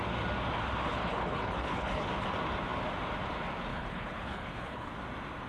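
Blackpool double-deck Balloon tram approaching on its track: a steady rumble of wheels and motors mixed with traffic noise.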